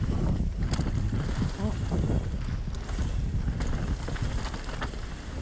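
Wind rushing over a helmet camera's microphone on a fast mountain-bike descent, with tyres rumbling over dirt and short rattles and knocks from the bike.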